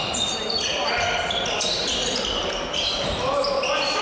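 Live basketball play on a hardwood court: many short, high-pitched sneaker squeaks as players cut and stop, with the ball bouncing.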